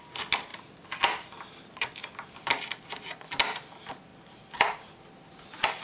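Kitchen knife chopping garlic cloves on a plastic cutting board: a series of sharp knocks of the blade on the board at an uneven pace, with short pauses between.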